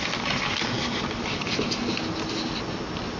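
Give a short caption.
A sheet of origami paper being folded and creased by hand on a wooden table.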